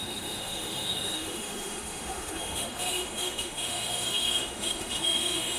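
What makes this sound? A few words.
traffic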